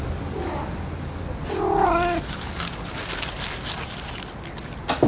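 A cat meows once, a short call that bends in pitch, about two seconds in. It is followed by a run of dry crackling crunches from spilled cornflakes.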